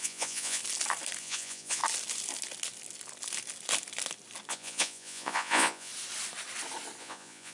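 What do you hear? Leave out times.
Thin clear plastic packaging bags crinkling and tearing as they are unwrapped by hand, with irregular sharp crackles.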